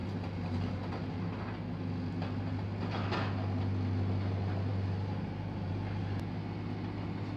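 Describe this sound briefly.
A skid-steer loader's engine running steadily under work, with scattered sharp knocks.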